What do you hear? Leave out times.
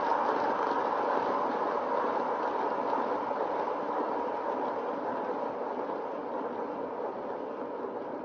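Turntable spinning a freshly poured tile.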